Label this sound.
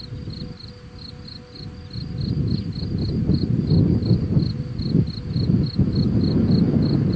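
train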